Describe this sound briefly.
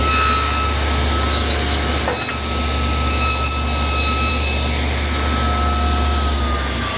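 Delta Unisaw cabinet table saw starting up and running steadily, with its blade set low, making several brief shallow shoulder cuts across teak rails for tenons.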